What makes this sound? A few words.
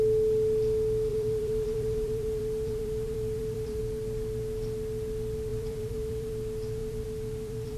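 singing bowl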